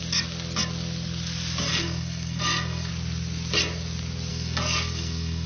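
Diced meat, onions and pickles sizzling on a hot flat-top griddle, with a metal spatula scraping and tapping on the griddle steel several times, over a steady low hum.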